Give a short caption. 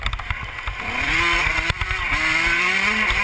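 Dirt bike engine on a motocross track, heard from on the bike, revving up and easing off over and over as it is ridden through the bumps and gears. Wind rush and jolts from the rough ground run through it.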